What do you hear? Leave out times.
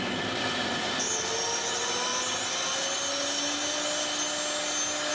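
CNC wood router at work, engraving shapes into a wooden board.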